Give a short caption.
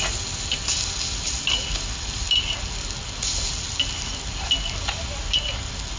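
Crab and prawn egg omelettes sizzling as they fry on a large flat cooking plate: a steady hiss and crackle, with a few short high chirps over it.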